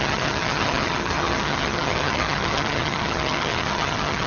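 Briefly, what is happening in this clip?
Light rain with drops pattering on concrete close by, over the steady hiss and low rumble of busy traffic on wet roads.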